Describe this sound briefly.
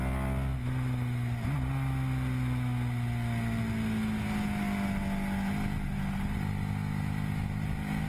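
KTM RC8R sport bike's V-twin engine pulling hard, heard onboard with strong wind rush over the microphone.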